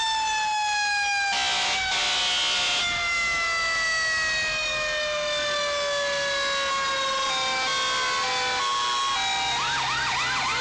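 Fire truck sirens in a parade. One siren winds up and then slowly winds down, its pitch falling steadily for about nine seconds, with a brief burst of noise about one and a half seconds in. Near the end, another siren starts in fast, repeated rising sweeps.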